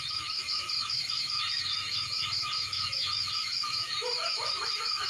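A chorus of insects and frogs calling from a rice field. The loudest part is a high trill that pulses rapidly and evenly, with a lower pulsing chorus beneath it. Short scattered calls join in from about four seconds in.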